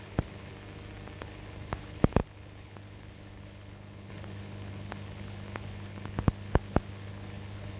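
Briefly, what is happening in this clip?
Steady electrical hum and hiss broken by irregular sharp clicks and crackles, some in quick clusters. It is the empty sound track of an old film transferred to video, with no live sound recorded.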